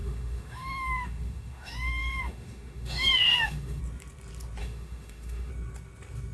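A cat meowing three times: short, high mews about half a second long and roughly a second apart, the third one the loudest.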